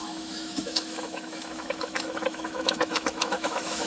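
A saucepan of ramen bubbling at a full boil: faint, irregular small pops and ticks that come thicker toward the end.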